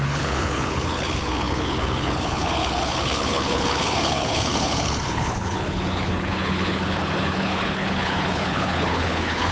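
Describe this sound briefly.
A procession of diesel farm tractors, including a Massey Ferguson and John Deeres, driving past one after another with engines running steadily. The engine note shifts as each tractor comes close and falls away as it passes.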